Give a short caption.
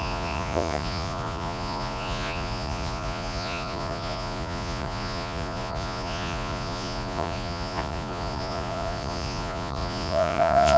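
An insect chirping in a steady train of evenly repeated high pulses.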